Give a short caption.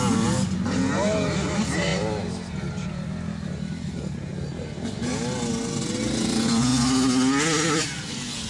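Dirt bike engine running loudly, its revs rising and falling.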